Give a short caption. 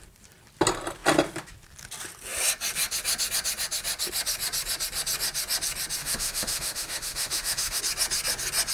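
Hand sanding a forged steel knife blade with sandpaper.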